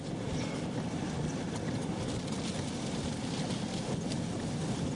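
Loud steady roar of strong tornado wind buffeting a vehicle, with scattered sharp ticks through it.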